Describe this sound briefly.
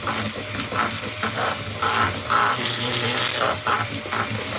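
Electric hand mixer running in a bowl of crumbly cookie dough.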